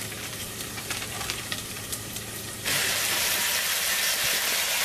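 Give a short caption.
Blocks of raw ground meat frying in a hot stainless steel pot, sizzling with scattered pops and crackles, and pushed around with a wooden spoon.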